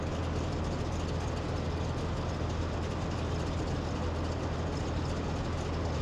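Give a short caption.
Large diesel farm machinery engine running steadily.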